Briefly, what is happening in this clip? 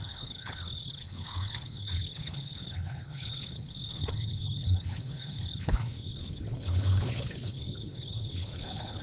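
Steady, finely pulsing high-pitched trill of insects, with a few short lower calls, over irregular sloshing as bare feet wade through shallow muddy water.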